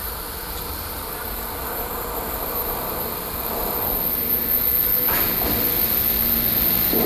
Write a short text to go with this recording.
Train arrival and departure, Near rail station, Train traveling through, Sony PCM D50+ Soundman OKM II